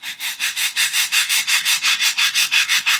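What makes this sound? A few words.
sanding block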